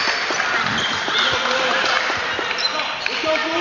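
Gymnasium ambience: chatter from a small crowd and players' voices, with a basketball bouncing on the hardwood court now and then.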